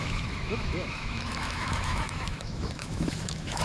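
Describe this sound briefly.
Wind on the microphone and water lapping against a boat hull.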